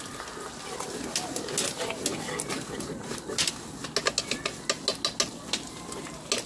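Wooden chopsticks clicking against a metal cooking pot as rice is stirred over a wood fire: a few scattered taps, then quick clusters of sharp clicks in the second half, loudest near the end.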